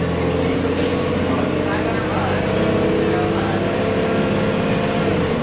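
Cabin sound of a 1990 Gillig Phantom transit bus under way: the Cummins L-10 inline-six diesel drones steadily, with a thin high whine that dies away near the end and a short hiss of air about half a second in.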